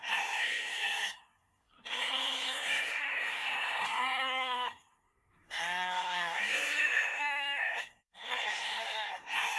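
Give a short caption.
Sheep bleating.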